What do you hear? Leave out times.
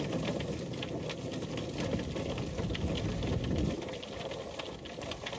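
Tub-style chicken plucker running, its spinning rubber-fingered plate tumbling scalded chickens while a garden hose sprays water into the drum.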